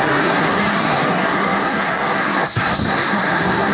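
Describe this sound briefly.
Handheld gas torch running with a steady hissing flame, searing the skin of a beltfish fillet until the fat seeps out.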